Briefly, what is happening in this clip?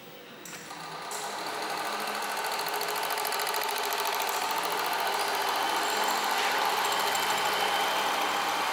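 Super 8 film projector running: a steady, rapid mechanical clatter and whir.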